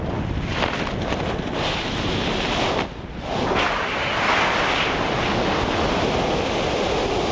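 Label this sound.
wind noise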